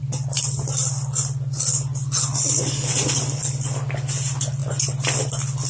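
Crunchy spicy chips being chewed, an irregular crackling crunch, over a steady low hum.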